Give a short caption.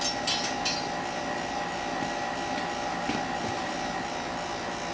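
Oil-fired foundry furnace running, its burner blower giving a steady hum with several fixed tones.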